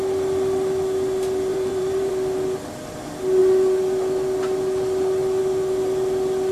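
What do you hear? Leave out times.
Airport metro express train running on its line, its electric traction drive whining over the rumble of the wheels on the rails.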